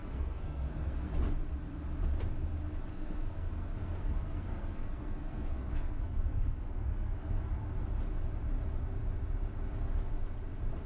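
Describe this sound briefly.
UTTZ-6241.01 (MAZ-203T) trolleybus heard from the driver's cab while driving on a snowy road: a steady low rumble of tyres and body, with a faint even hum from the electric drive and a few light rattles.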